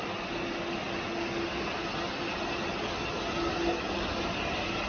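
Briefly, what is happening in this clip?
Blue-and-white regional electric multiple-unit train running at the platform: a steady hum and rumble, with a faint tone that comes and goes.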